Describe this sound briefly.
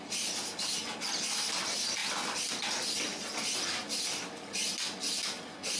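Small humanoid fighting robots moving and grappling: the whir of their servo motors and their metal feet clattering on the ring mat, in many quick, irregular clicks and scrapes.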